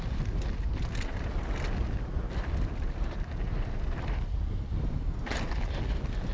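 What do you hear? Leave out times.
Wind buffeting a GoPro's microphone as a mountain bike descends a dirt forest trail at speed, under a steady loud rumble, with frequent knocks and rattles from the bike over bumps and roots.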